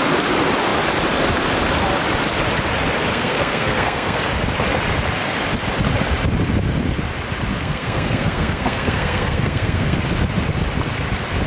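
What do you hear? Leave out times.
Floodwater rushing steadily across a road and through shallow flooded grass, with splashing as a bamboo plunge-basket fish trap is worked through the current.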